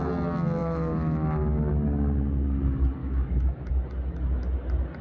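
Radial engines of a formation of North American T-6 Texans droning past, the pitch falling steadily as they fly by, then fading into a rough, uneven rumble.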